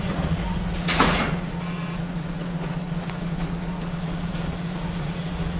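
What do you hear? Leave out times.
Steady low mechanical hum of a motorised arthroscopic shaver running while it debrides tissue inside the shoulder joint.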